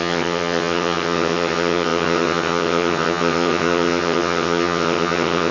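Water at a rolling boil in a small pot on a canister gas stove: a steady hissing rush of the burner with bubbling, and a faint click near the end.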